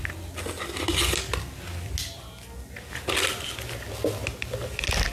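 Cosmetic packaging being handled: scattered rustling and light clicks of boxes and containers, with one louder knock about four and a half seconds in.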